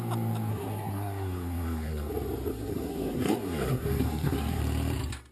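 Kawasaki Z1000 inline-four engine running through an exhaust with its baffle (dB killer) removed, really loud. Its note falls steadily as the bike slows, with a sharp crack about three seconds in, then a steadier lower note that cuts off suddenly near the end.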